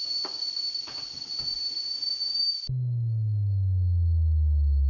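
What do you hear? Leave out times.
Stainless stovetop whistling kettle on an electric burner coming to the boil: a faint hiss.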